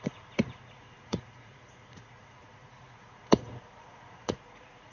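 A thin rod jabbed down into leafy soil, making about five sharp, irregular knocks, the loudest about three and a half seconds in. It is striking something hard buried in the ground, which could be a rock.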